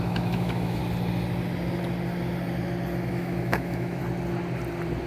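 An engine running at a steady idle, a low even hum with a faint higher tone joining about one and a half seconds in. A single sharp click about three and a half seconds in.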